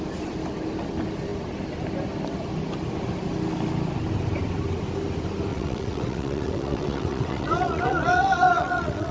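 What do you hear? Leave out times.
Large tour buses' diesel engines idling with a steady low hum, under scattered voices of people standing around.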